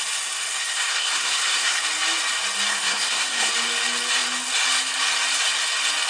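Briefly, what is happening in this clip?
Gas welding torch flame hissing steadily while welding a steel heating pipe at a radiator.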